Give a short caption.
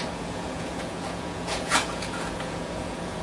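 Small cardboard box and kit parts being handled, giving a few short rustles and taps.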